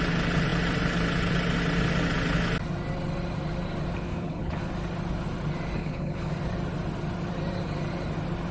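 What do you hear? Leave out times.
A car engine idles with a steady low hum.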